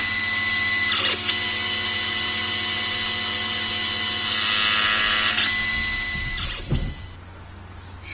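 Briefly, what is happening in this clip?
Sherline milling head's motor running with a steady hum while a stepper-driven CNC rotary table indexes a brass blank for cutting ratchet teeth.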